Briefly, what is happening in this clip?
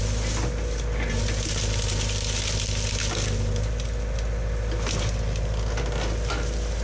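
Caterpillar hydraulic excavator's diesel engine running steadily under load as its boom and bucket push into a tree.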